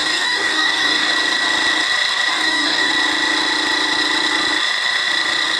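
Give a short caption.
Chester bench milling machine side-milling mild steel with an end mill: a steady high-pitched whine from the running spindle.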